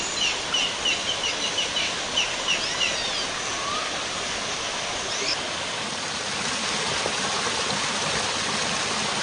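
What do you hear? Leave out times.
Shallow mountain stream running over rocks, a steady rush of water.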